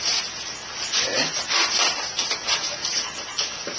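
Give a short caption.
Plastic wrap being handled: the box opened and the clear film pulled out, crinkling and rustling in irregular bursts.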